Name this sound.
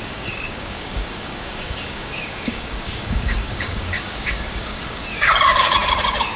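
turkey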